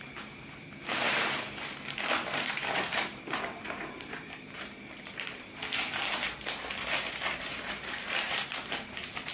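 Plastic kerupuk cinta cracker packets crinkling in irregular bursts as they are handled and cut open with scissors, over a faint steady hum.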